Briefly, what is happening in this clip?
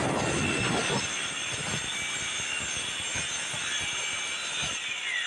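Corded circular saw running and cutting through a plywood sheet.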